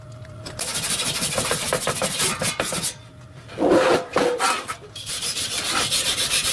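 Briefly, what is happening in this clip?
A soldered metal water tank being scrubbed by hand with a scourer in soapy water: rough, repeated rubbing and scraping strokes against the metal.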